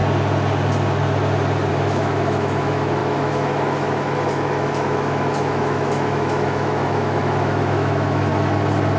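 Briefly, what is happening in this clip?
Samsung MC28H5025VP microwave oven running while cooking.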